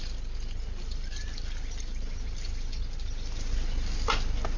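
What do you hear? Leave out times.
Plastic shade netting rustling as it is pulled and gathered by hand.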